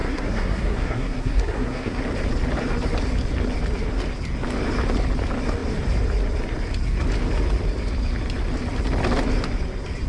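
Wind buffeting the microphone over the rumble of a Transition Sentinel full-suspension mountain bike riding a dirt trail, with a few short clatters from bumps.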